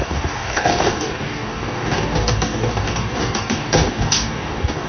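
Light clicks and taps from objects being handled, with a sharper knock about four seconds in and another just after.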